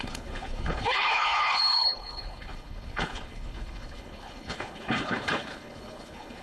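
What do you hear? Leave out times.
Scattered sharp knocks and slaps from a group of students performing a karate routine on a stage, over a steady low rumble and background voices.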